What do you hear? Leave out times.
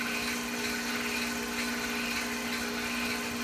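Steady whirring of a film projector's motor and mechanism running a silent home movie, an even mechanical hum that does not change.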